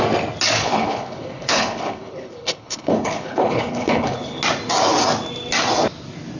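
Metal ladle scraping and clinking against a metal cooking pan while thick potato masala is stirred, in irregular strokes about once a second.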